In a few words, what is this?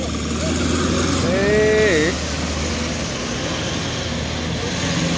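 truck engine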